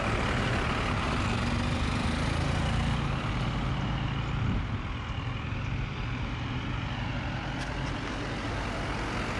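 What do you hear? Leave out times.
Road traffic passing close by.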